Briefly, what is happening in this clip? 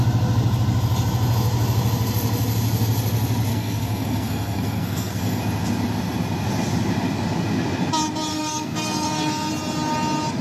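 Diesel-electric locomotive of the Nilsagar Express drawing near and passing.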